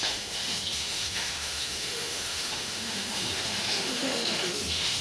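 Water from a tap running steadily and splashing into a steel bowl of green chillies being rinsed by hand, with a couple of light knocks near the start.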